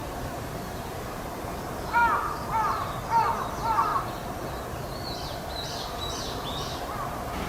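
A crow cawing four times in quick succession, about half a second apart, followed by fainter, high-pitched calls of a small bird.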